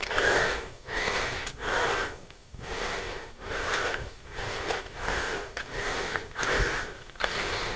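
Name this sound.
breathing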